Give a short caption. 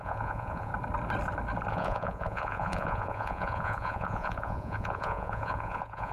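Mountain bike riding fast along a dirt forest trail: a steady rush of wind and tyre noise, with frequent sharp rattles and knocks from the bike going over bumps.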